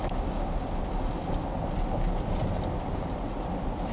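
Steady low road and engine rumble inside the cab of a 2015 Chevrolet Silverado 1500 with the 6.2-litre V8, cruising on wet pavement. A light click comes about a third of a second in.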